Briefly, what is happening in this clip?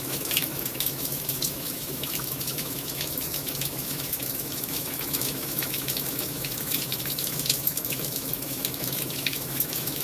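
Steady rain falling on wet brick paving, with drops splashing into a thin film of standing water and many small sharp drop ticks.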